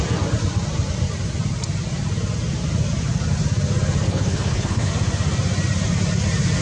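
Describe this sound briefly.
Road traffic.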